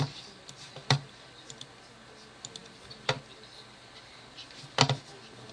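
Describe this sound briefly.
Computer mouse clicking, a handful of sharp clicks spread out, some in quick pairs.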